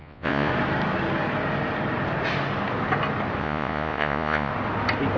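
A steady outdoor background noise, like street traffic, with faint voices in it. It cuts in sharply about half a second in and stops abruptly at the end, as at an edit.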